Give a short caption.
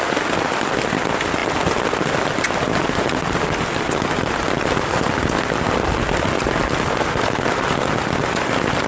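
Steady rain pattering on leaves and the forest floor, a dense hiss full of small drop ticks.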